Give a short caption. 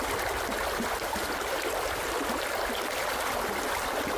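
Water running in a stream, a steady rush.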